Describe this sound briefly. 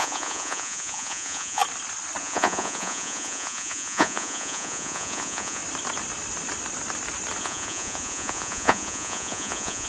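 Steady high-pitched chorus of crickets or similar insects.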